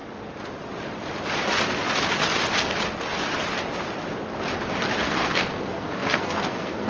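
Wind gusting, with loose plastic sheeting flapping in it and giving sharp rustles every second or two.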